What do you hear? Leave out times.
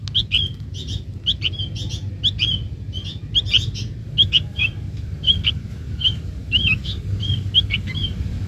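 Young sooty-headed bulbul chirping.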